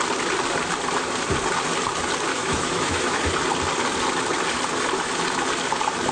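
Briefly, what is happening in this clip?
Water gushing steadily out of the ballast tank under a car of the water-balanced Lynton & Lynmouth Cliff Railway into the track drain, the car's tank being emptied at the station.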